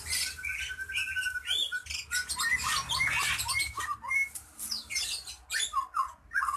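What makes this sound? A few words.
birds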